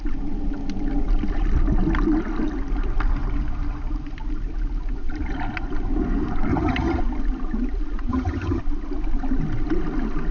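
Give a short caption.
Underwater sound through a GoPro's waterproof housing.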